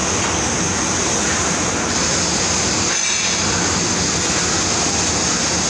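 Steady machinery and ventilation noise of a factory floor, with a short, louder hiss a little over two and a half seconds in.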